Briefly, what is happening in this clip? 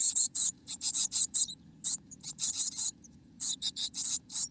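Chickadees moving inside a nest box close to the microphone.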